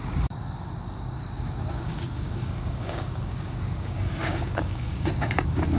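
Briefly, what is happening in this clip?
BMX bike being ridden and hopped: tyres rolling on concrete and a few sharp knocks from the bike landing, over a steady low rumble on a phone microphone.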